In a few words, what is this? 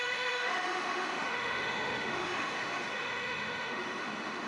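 siren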